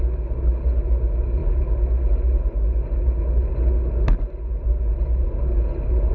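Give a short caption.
Wind buffeting the microphone of a handlebar-mounted camera, over the rumble of a road bike's tyres rolling on asphalt at speed, with a few sharp knocks along the way.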